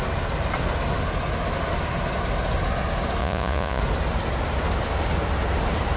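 Self-propelled combine harvester running steadily while cutting a mustard crop, a heavy low engine rumble with its machinery. A faint whine rises and fades near the middle.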